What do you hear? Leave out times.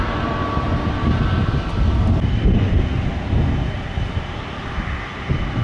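Airliner engines heard passing.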